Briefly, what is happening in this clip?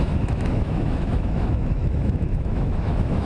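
Wind buffeting the microphone of a camera riding on a fast-moving recumbent bicycle: a steady, loud rumble, heaviest in the low end.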